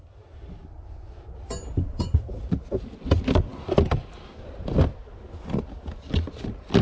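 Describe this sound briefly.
Gear being moved around in the open boot of a Ford Fiesta Mk7 hatchback: a stiff ribbed plastic boot tray and the rear seat are handled, giving many irregular knocks, thunks and scrapes.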